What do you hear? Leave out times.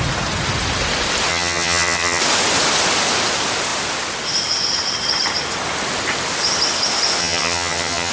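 Layered outdoor ambience: quick high bird-like chirps.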